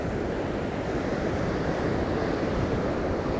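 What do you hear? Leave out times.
Ocean surf washing up a sandy beach, a steady rush of water, with wind buffeting the microphone.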